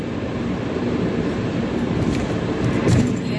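Steady road and engine noise inside a moving car's cabin, with a brief voice sound near the end.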